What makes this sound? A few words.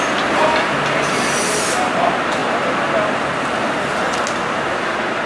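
fish knife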